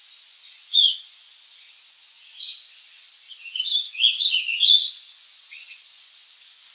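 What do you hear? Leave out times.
Songbirds calling and chirping in short, high-pitched phrases on and off throughout.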